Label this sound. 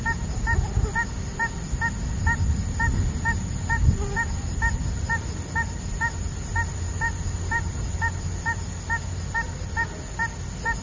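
thunder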